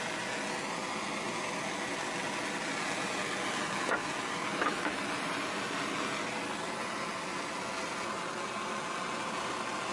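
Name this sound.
blowtorch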